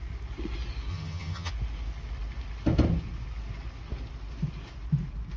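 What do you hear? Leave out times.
Green chili peppers sizzling gently in a nonstick frying pan over a low steady hum.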